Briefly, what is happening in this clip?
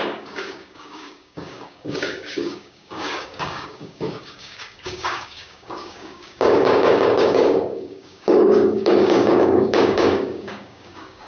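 Gloved hands tapping and slapping a large floor tile laid on fresh adhesive to bed it down: a run of sharp taps with several heavier thumps that ring briefly in the room.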